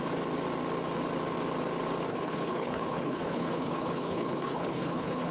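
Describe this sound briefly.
Aspera petrol engine on a vintage rotary lawnmower running at a steady speed.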